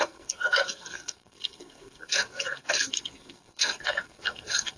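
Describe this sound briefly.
Gray squirrel feeding right at the microphone: faint, irregular runs of small sharp clicks and crunches as it cracks and gnaws its food, with short silent gaps between runs.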